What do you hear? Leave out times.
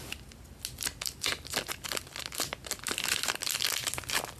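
Plastic piping bags crinkling as glossy slime is squeezed out of them.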